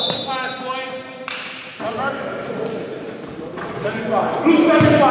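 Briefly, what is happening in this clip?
Echoing gym sound of a basketball game: players' voices calling out over a ball bouncing on the hardwood floor, with sharp knocks and short high squeaks.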